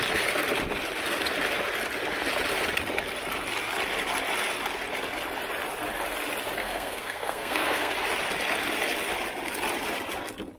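A plastic crate loaded with scrap metal dragged by a string across concrete paving slabs: a continuous rough scraping that stops shortly before the end.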